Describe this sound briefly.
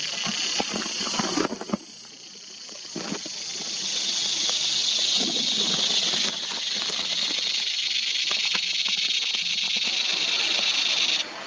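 Cicada singing.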